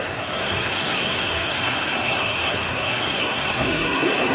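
Steady machine noise of a metal lathe workshop. Near the end the lathe's four-jaw chuck spins up, adding a steady hum and growing louder.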